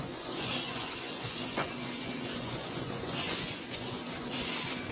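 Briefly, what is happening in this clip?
Table saw running steadily.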